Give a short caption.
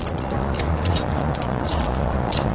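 Metal climbing gear clinking and jangling: the steel chains of a rock-climbing anchor and carabiners rattling as they are handled and clipped, many small clicks over a steady low rumble.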